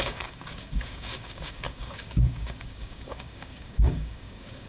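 Tarot deck handled between shuffles on a soft cloth: light clicks of cards settling, then two soft thumps about a second and a half apart as the deck is knocked down to square it.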